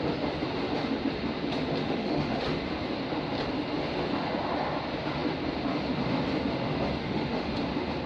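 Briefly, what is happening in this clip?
Diesel railcar running along the track: a steady rumble of wheels on rails and engine, with rail-joint clacks.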